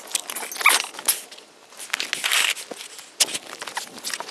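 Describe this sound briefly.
Metal hand tools clinking and scraping.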